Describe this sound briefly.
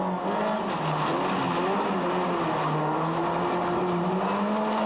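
Skoda Felicia Kit Car rally engine revving hard at close range, its pitch climbing and falling again and again as the driver works up and down the gears and lifts for corners. Tyres hiss and spray on the wet road through parts of it.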